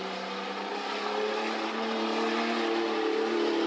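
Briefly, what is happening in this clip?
A tough-truck competition truck's engine running under power.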